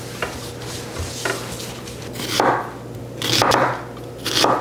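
Chef's knife slicing a whole onion into rings on a wooden cutting board, the blade knocking the board about once a second, five cuts in all.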